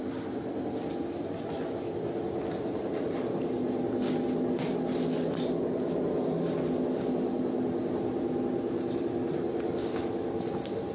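Steady machine hum of several low tones, with two sharp clicks about four and a half and five and a half seconds in.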